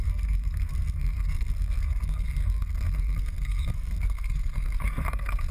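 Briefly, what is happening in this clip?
IAME X30 125cc two-stroke kart engine running steadily, heard from the kart itself.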